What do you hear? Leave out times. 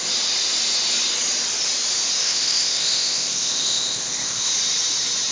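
KOMO CNC router running and cutting wood, a loud steady high hiss of spindle and cutter.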